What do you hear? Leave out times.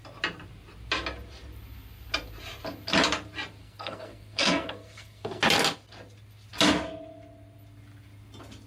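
A small metal square and hands knocking and sliding on the bandsaw's metal table as the blade is checked for square: a string of sharp clicks and clinks.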